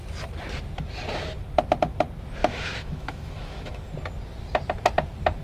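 Scribing tool drawn along a hewn log: several short scraping strokes on the wood, with two quick clusters of light clicks and knocks, over a steady low rumble.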